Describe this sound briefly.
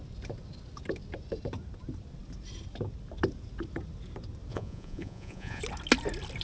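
Light clicks and knocks of fishing tackle being handled in a small boat while a hook is baited and the rod is swung back out, over a steady low rumble.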